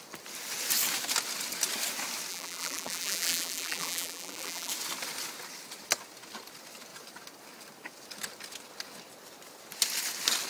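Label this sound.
palm fronds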